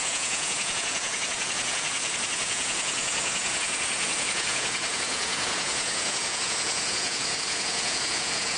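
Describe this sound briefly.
A Moll folding machine running at production speed, about 40,000 pieces an hour. Its belts, rollers and paper make a loud, steady mechanical rush with a strong high hiss.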